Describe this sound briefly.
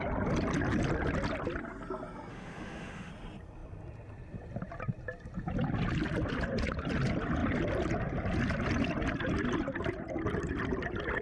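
Scuba diver breathing through a regulator underwater.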